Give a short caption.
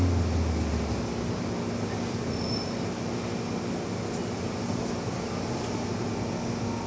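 MTR Tsuen Wan line M-Train running steadily, heard from on board.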